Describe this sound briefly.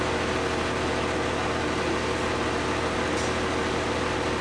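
Engine of the crane hoisting a tower-crane mast section, running steadily with a low drone.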